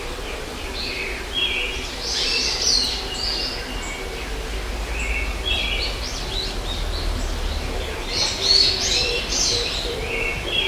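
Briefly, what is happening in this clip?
Small songbirds chirping and calling in short high phrases, scattered throughout.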